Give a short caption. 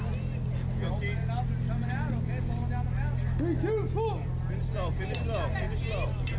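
Voices of players and spectators calling out at a baseball field over a steady low hum.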